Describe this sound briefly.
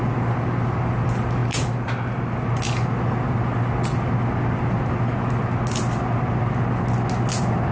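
Fingers picking and peeling a plastic shrink seal off the cap of a small bottle.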